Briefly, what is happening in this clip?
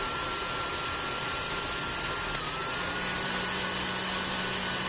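Multi-speed push-button blender motor running with a steady high whine.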